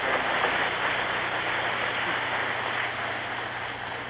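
Audience applause, a dense crackle of many hands clapping that slowly dies away.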